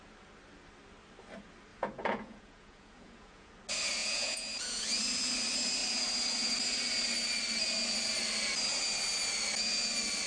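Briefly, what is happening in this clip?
Cordless drill boring into plywood: after two knocks in a quiet start.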